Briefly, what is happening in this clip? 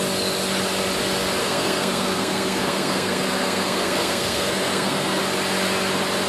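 A steady motor hum with a constant, even hiss over it, unchanging throughout.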